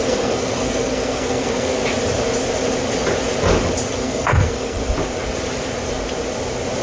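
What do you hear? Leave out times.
Steady mechanical hum in a kitchen.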